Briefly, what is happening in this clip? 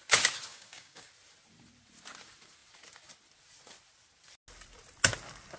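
Sharp knocks and chops at uneven intervals.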